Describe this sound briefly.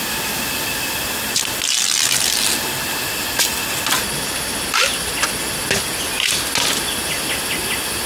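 Bamboo being knocked and split.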